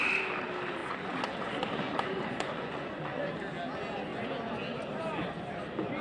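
Scoreboard buzzer ending a wrestling period, a steady tone that cuts off about half a second in, followed by gymnasium crowd chatter with scattered voices and a few sharp clicks.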